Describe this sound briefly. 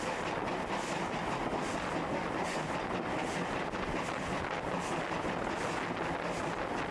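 Ivatt steam tank locomotive on the move, heard from its cab: a loud, steady rush of engine, steam and wheels on the track, with some wind on the microphone.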